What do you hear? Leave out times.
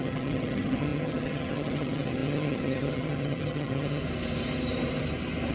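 Caterpillar 320D hydraulic excavator's diesel engine running steadily as it digs.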